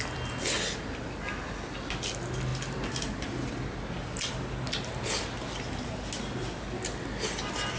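Fingers squishing and mixing rice against a stainless steel plate, with wet mouth and chewing sounds: short, irregular squelches and clicks over a low steady hum.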